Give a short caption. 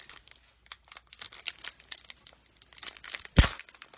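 Crinkling and tearing of a trading-card pack's wrapper as it is ripped open by hand.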